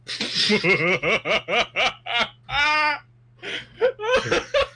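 Group laughter: bursts of laughing in short rhythmic pulses with a brief pause partway through, over a faint steady low hum.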